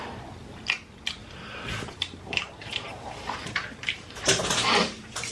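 Close-miked wet chewing and lip-smacking of a mouthful of burger: a run of short, irregular clicks, with a louder noisy stretch a little before the end.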